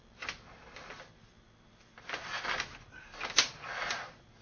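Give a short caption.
Sewer inspection camera's push cable being pulled back out of the drain line.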